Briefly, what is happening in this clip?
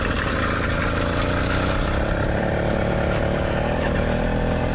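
Small gas engine of a motorized bicycle running under way.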